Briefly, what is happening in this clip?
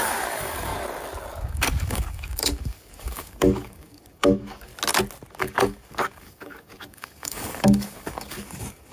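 Ryobi chainsaw cutting into a log.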